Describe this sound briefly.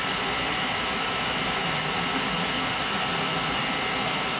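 Raise3D N2 Plus 3D printer's fans running steadily, an even hiss with a few faint steady high tones, while the left nozzle preheats before the print starts. No knocks are heard.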